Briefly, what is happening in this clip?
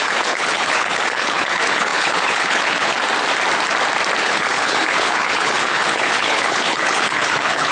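Audience applauding: a steady round of clapping from many hands.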